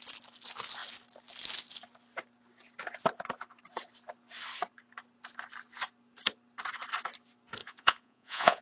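Plastic shrink-wrap being torn and peeled off a sealed trading-card box, in irregular crinkling rips, with scattered clicks and scrapes of the cardboard box being handled and opened.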